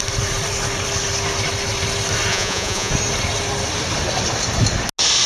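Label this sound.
steam train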